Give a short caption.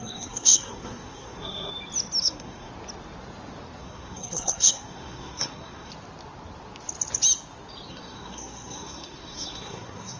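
Songbirds chirping.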